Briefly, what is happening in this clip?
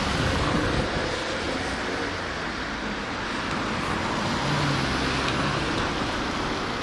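A rushing noise.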